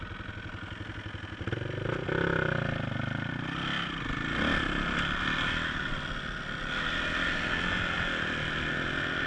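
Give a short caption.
Yamaha dirt bike's engine running under way, the revs rising and falling with the throttle.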